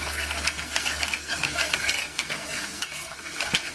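Hand whisk beating a runny egg, grated cheese and cream mixture in a plastic bowl: quick, even strokes that slosh the liquid and click and scrape against the bowl's sides.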